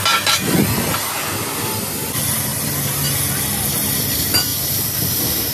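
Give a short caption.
Metalworking noise.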